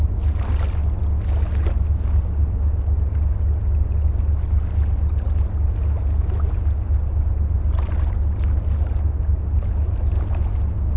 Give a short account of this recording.
A boat is dredging the Seine river, it makes a permanent deaf sound.